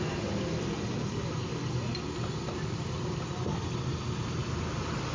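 Steady hum of road traffic going by, with indistinct voices in the background.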